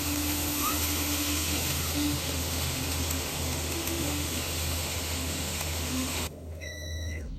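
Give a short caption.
Egg omelette mixture sizzling and steaming inside a closed electric waffle maker: a steady hiss with a low hum underneath.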